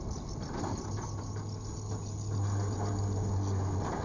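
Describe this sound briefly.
Hitachi hydraulic excavator's diesel engine running.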